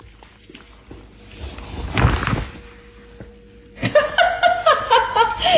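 A woman laughing hard in a fast string of 'ha-ha-ha' from about four seconds in. Before it, a brief rustling noise about two seconds in.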